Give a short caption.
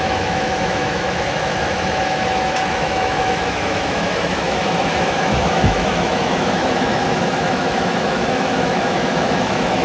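Steady rushing noise with a few faint, steady tones running through it.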